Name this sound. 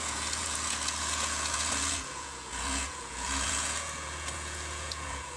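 skidder engine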